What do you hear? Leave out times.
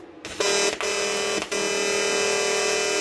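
AC TIG welding arc on aluminium.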